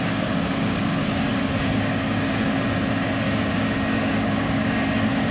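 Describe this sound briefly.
New Holland CSX7060 combine harvester running steadily while harvesting barley.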